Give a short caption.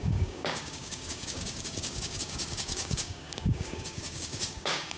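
Hands rubbing the scalp and stroking hair during a head massage: soft, quick, rhythmic rubbing strokes, with two low thumps.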